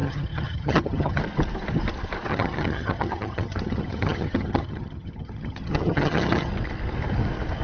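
Mountain bike rolling over a rocky dirt trail: tyre crunch and many small clicks and rattles from the bike, under a low rumble of wind on the microphone. The rumble gets louder for about a second around five and a half seconds in.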